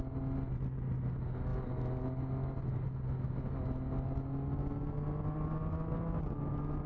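Motorcycle engine through a loud aftermarket exhaust, running under way with its pitch climbing slowly as it accelerates, then dropping about six seconds in, over low wind rumble.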